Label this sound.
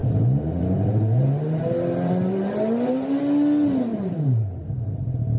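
motorcycle exhaust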